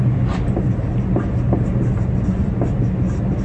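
Dry-erase marker squeaking and scratching across a whiteboard as words are written, in many short, faint strokes over a steady low room hum.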